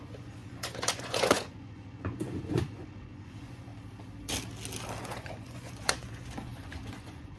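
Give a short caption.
Paper activity books and plastic craft supplies being handled and sorted: scattered rustles, page flicks and light knocks.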